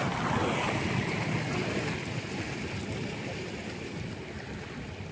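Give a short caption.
Steady rush of wind and water from a moving motor launch on a river, with wind buffeting the microphone.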